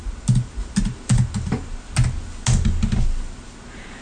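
Computer keyboard typing: an uneven run of about nine keystrokes, stopping a little after three seconds in.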